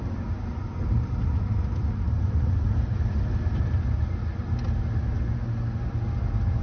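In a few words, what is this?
car engine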